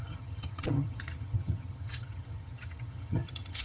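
A few scattered light clicks and knocks, the loudest about a second in, as a utility knife trims gasket material along the edge of an aluminium engine casting.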